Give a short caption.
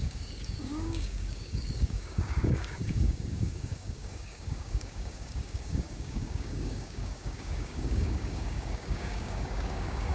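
Gusty storm wind buffeting the microphone in uneven low rumbles.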